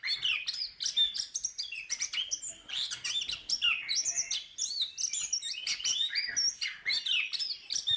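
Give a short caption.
Chestnut-capped thrush (anis kembang) singing nonstop: a fast, varied stream of chirps, trills and whistled glides with hardly a pause.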